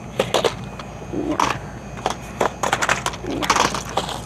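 Irregular crackles and clicks of plastic-wrapped merchandise being handled on pegboard hooks, about a dozen sharp crinkles, with the loudest about half a second and one and a half seconds in.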